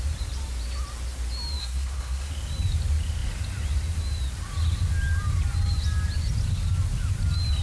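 Wind on the microphone, a low uneven rumble that gets a little louder about two and a half seconds in, with faint scattered bird chirps and short whistled notes throughout.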